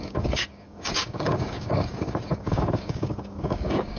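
Gloved fingers working a wet yogurt-and-spice marinade paste on a ceramic plate: irregular soft squishes and taps, with two sharp clicks about half a second apart a little over half a second in.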